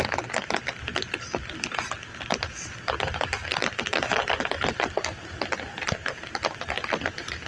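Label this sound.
rain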